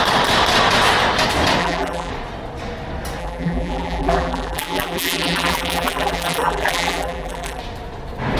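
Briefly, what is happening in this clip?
Scattered sharp cracks of airsoft gunfire, echoing in a large warehouse.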